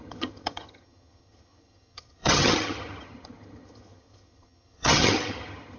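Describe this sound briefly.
12-gauge shotgun shots.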